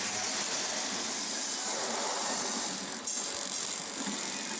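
Snack packing machine running: a steady mechanical clatter, louder for about a second two seconds in, with a sharp click a little after three seconds.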